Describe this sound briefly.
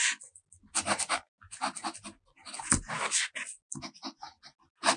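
A fountain pen nib scratching across 20 lb copy paper as cursive words are written, in short bursts of strokes with brief pauses between words.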